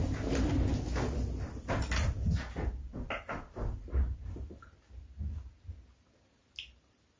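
Dull knocks and thumps of handling and movement. After about three seconds they thin out into a few light clicks of wooden chopsticks against a food container.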